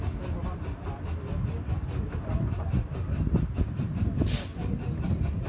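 Miniature-railway steam locomotive hauling its train, heard from a carriage behind: a steady rumble of wheels and carriages with a fast, even rhythm of beats, and a short burst of steam hiss about four seconds in.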